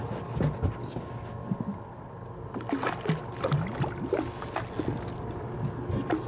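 Water splashing and sloshing beside a boat's hull as a hooked small tuna thrashes at the surface, with scattered short sharp splashes and knocks. A steady low hum from an outboard engine runs underneath.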